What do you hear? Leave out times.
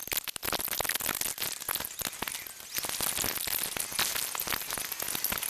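Car cabin and road noise from a dashcam recording played back sped up, compressed into a dense run of rapid clicks over hiss.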